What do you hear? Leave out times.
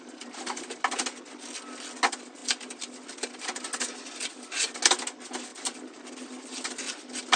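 Quick, irregular clicks, taps and rustles of hands and tools at work, over a faint steady hum.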